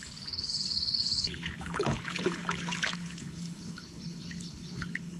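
Kayak paddle strokes, the blades dipping and splashing in the water, with the loudest splash a little past one and a half seconds in.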